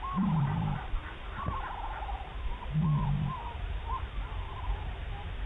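Bird calls played slowed down into deep, drawn-out sounds: a low call comes twice, with a run of higher arched notes from other birds behind it.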